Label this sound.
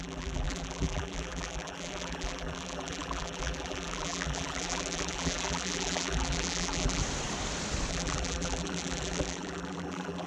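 creek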